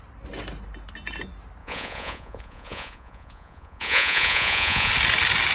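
Power drill starting abruptly about three and a half seconds in and running steadily, boring out an unfinished bolt hole in a BMW E30 front strut housing to clear leftover material. Before it, a few light clicks of parts being handled.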